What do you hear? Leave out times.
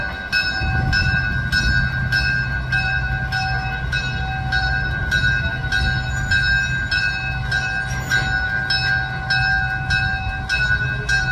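GE 25-ton diesel locomotive moving slowly, its bell ringing with evenly repeated strikes over the low, steady running of its diesel engine.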